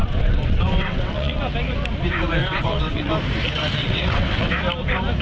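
A pack of enduro motorcycles running together as they ride off from a mass start, with voices over the engine noise.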